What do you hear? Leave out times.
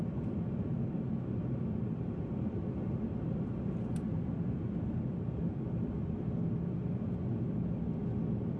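Steady low drone of an airliner's cabin in flight: engine and airflow noise, even throughout.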